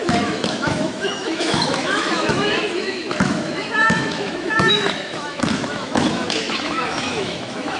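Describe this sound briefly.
A basketball being dribbled on a gym floor, bouncing again and again, amid players' footfalls and people's voices in a large hall.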